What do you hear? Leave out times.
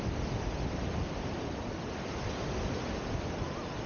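Ocean surf breaking and washing up the beach in a steady rush, mixed with wind buffeting the microphone.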